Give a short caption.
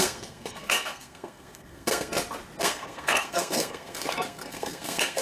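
Metal recessed light can being handled and its spring clips taken off: many irregular clinks, clanks and rattles of thin metal, some ringing briefly.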